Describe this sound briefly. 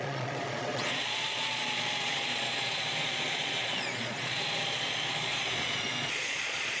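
Electric hand drill with a wide cylindrical cutter bit grinding into a wooden stump and throwing up chips.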